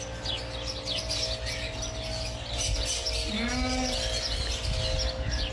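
Small birds chirping repeatedly in the background. About three and a half seconds in, one short animal call of about half a second, rising slightly in pitch, like a brief whine or bleat.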